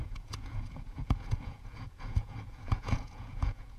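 Wind rumbling on the microphone, with about seven scattered sharp clicks and knocks from the baitcasting rod and reel being handled right by the camera.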